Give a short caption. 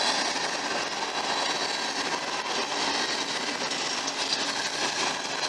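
Freight train of open-top coal hopper cars rolling past: a steady, unbroken noise of steel wheels running on the rails.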